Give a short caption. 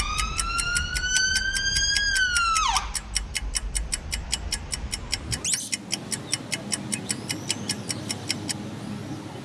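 A siren rises in pitch, holds.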